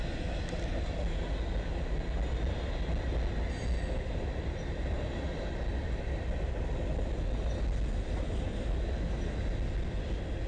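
Freight train cars (covered hoppers and tank cars) rolling past at a steady speed: a continuous, even rumble of steel wheels on the rails.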